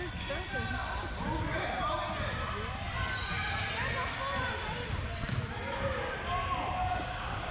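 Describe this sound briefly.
A basketball bouncing on a hardwood gym floor during play, under a continuous hubbub of indistinct voices in a large, echoing gym.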